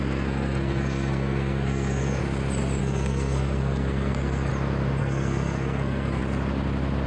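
Steady outdoor background of distant city traffic: a constant low hum under an even wash of noise, with a few faint high chirps around the middle.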